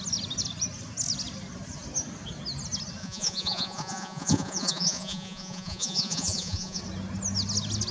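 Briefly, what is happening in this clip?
A chorus of birds chirping and twittering.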